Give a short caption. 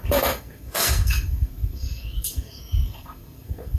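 Close mouth sounds of someone eating very spicy instant noodles: a string of short, noisy breaths and mouth noises.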